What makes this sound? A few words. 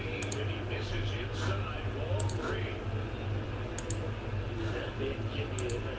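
computer clicks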